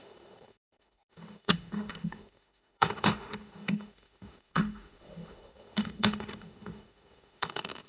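Backgammon checkers clacking and sliding into place on a wooden backgammon board in several bursts of sharp knocks, with dice rolled onto the board during the moves.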